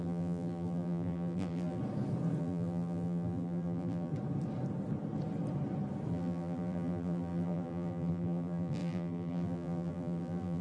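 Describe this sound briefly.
Cabbage cutlets deep-frying in medium-hot oil in a kadai.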